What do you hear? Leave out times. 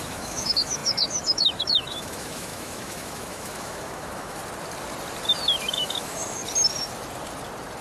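Steady breeze through grass and leaves.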